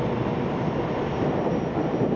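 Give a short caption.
Interior running noise of a JR Central 373 series electric multiple unit travelling at speed: a steady rumble of wheels on the rails and running gear, heard inside the passenger car.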